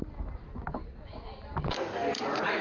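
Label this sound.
knocks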